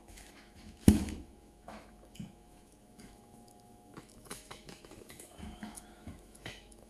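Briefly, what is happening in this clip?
Scattered knocks and clinks of dishes and utensils being handled.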